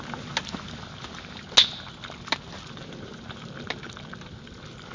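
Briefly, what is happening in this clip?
Wood fire crackling, with scattered sharp pops.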